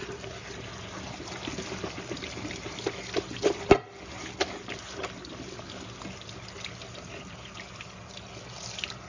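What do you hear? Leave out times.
Kitchen tap running steadily, water splashing onto cut broccoli in a small metal pot in the sink as it is rinsed.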